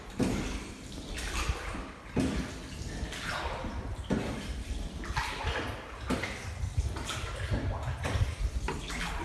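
Oars of a small rowing boat dipping and pulling through calm water in a steady stroke about once a second, each stroke a splash and swish of water, with small drips and knocks in between.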